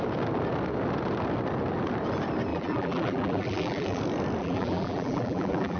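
Wind buffeting the microphone on a moving motorcycle, a loud steady rush with the motorcycle's engine running underneath.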